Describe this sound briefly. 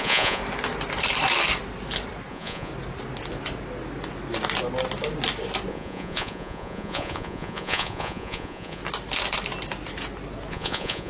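A foil blind-bag packet being torn open and crumpled by hand.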